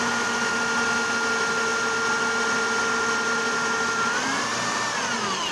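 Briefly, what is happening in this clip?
Corded electric drill run in reverse, its bit working through a boat's fiberglass gel coat; running the drill in reverse keeps the gel coat from cracking.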